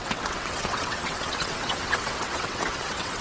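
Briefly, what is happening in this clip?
Steady rain falling on a lake: an even, unbroken hiss with many separate drop ticks standing out from it.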